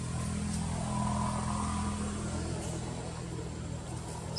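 Steady low hum of a motor vehicle engine, swelling over the first couple of seconds and then easing. Near the end there is one short, high, falling squeak.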